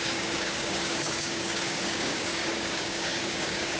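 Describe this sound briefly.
Automatic bottle cartoning machine running continuously: a dense, steady clatter of gears and mechanisms.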